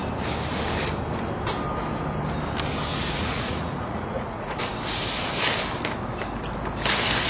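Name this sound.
hiss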